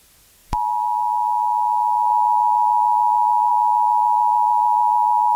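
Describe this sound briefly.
Emergency Alert System broadcast signal.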